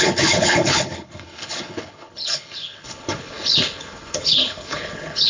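Hand hacksaw cutting through a bolt held in a vise, quick even strokes that stop about half a second in as the washer slice comes free. A few light metal clicks follow, then a bird chirps several times with short falling notes.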